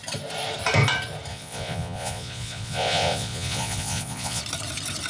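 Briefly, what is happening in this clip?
Roux of melted vegan butter and flour being stirred in a pot, a kitchen utensil scraping and clicking irregularly against the pot.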